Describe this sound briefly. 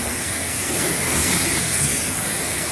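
NSR Porsche 997 GT3 slot cars lapping a multi-lane slot car track.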